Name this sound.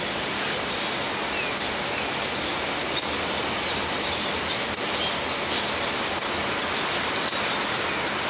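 bird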